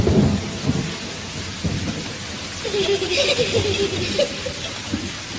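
Rumbling, crackling noise of wind buffeting a phone's microphone outdoors, with scattered low thumps.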